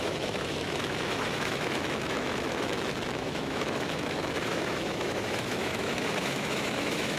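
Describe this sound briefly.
Wind rushing over the onboard camera at speed.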